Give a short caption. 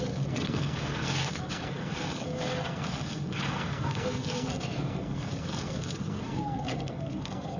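Hands scooping and dropping dry, crumbly dirt, a grainy rustle and patter as the loose soil and small clods fall and are pressed together. A steady low hum runs underneath.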